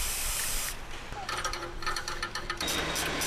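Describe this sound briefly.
Metal hand tools clicking and clinking against engine fittings.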